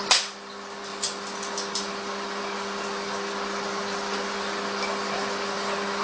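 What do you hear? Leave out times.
Scattered sharp metallic clicks and knocks as the joints of a white steel mesh shelf frame are screwed and fitted together by hand.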